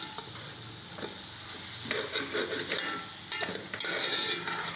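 A metal slotted spoon stirs and scrapes vegetables and egg around a metal pot while they sizzle in the hot oil. The scraping grows louder in two stretches, about two and about four seconds in.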